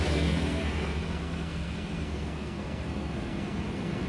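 Road traffic: a motor vehicle's engine drones nearby and fades away about a second in, leaving a steady rush of traffic noise.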